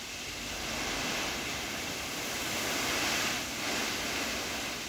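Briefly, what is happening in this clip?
Tata tipper truck's diesel engine running steadily at raised speed to drive the hydraulic hoist as the dump body tips, its pitch shifting up and down a little.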